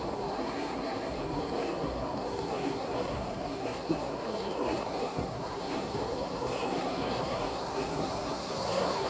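Steady outdoor background noise, with faint scattered bird calls.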